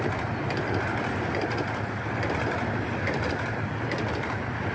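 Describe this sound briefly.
A 15-inch gauge miniature steam locomotive of the Romney, Hythe & Dymchurch Railway running with its train, a loud steady rumble.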